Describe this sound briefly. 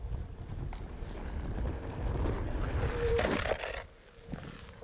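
Onewheel GT electric board ridden along a dirt trail: wind buffeting the action-camera microphone and rolling noise, with a faint steady hum.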